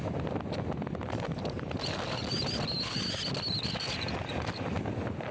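Wind and road rumble from a moving vehicle, broken by rapid irregular knocks. A thin high whistle comes in about two seconds in and stops about halfway through.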